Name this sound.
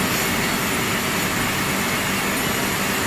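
dyeing machine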